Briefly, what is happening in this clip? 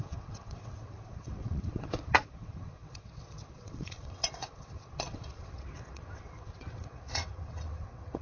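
Vegetables being peeled and cut by hand: scattered sharp clicks and scrapes of a peeler and a kitchen knife against the vegetable and a plastic cutting board, over a steady low rumble.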